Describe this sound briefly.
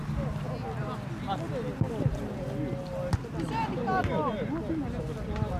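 A football being kicked.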